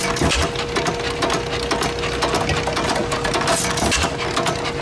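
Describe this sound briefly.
Antique one-cylinder gas engines running with their flywheels turning belt-driven water pumps: a steady mechanical clatter.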